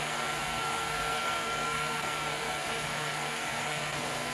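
Cooling fans of a Zonestar Z8PM4 Pro 3D printer running steadily, a constant whirring with a thin, steady whine over it.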